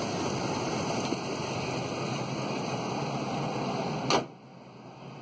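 A 2005 Dodge Dakota's engine idling with a steady hum, then a single sharp bang about four seconds in as the hood is slammed down. After the bang the engine sound is much quieter, and the hood has not latched.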